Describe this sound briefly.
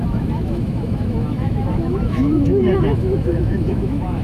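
Steady cabin roar of an Airbus A380 on approach, from the airflow and jet engines.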